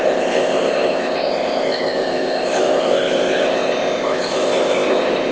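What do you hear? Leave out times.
Scale RC construction model at work: its electric drive motors and hydraulic pump whirring steadily.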